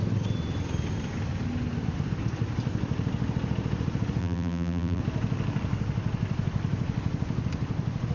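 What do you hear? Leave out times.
Motorcycle engine running under way, its note rising and falling a few times.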